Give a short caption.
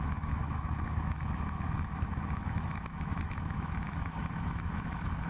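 Motorcycle engine running steadily at highway cruising speed, close to the microphone, with wind and road noise rushing past.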